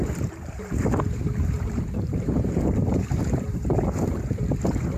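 Wind buffeting a smartphone's microphone: a steady low rumble with irregular crackle.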